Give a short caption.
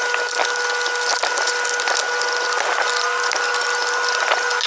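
Scattered sharp clicks and taps of a plastic toy shell and its screws being handled as the battery-powered toy elephant is opened up, over a faint steady high hum.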